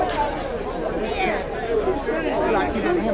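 Crowd chatter: many people talking at once in overlapping conversations, no single voice standing out.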